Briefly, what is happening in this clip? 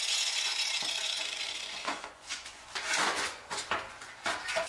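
Angle grinder grinding into a steel tube, its pitch sagging and recovering as it bites.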